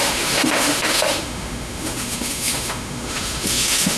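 Hands rummaging in a cardboard box: rustling and scraping with a few light knocks, in short spells at the start, around a second in and near the end, with a quieter stretch between.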